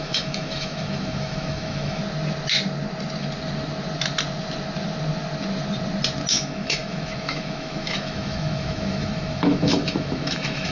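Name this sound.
sanding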